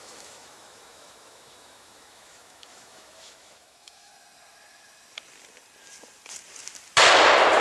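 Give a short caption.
Three gunshots from hunting guns in a forest.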